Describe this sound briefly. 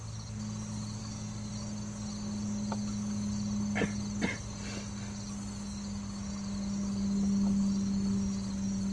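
Steady chorus of insects, a high pulsing trill, over a louder steady low hum that slowly sinks in pitch.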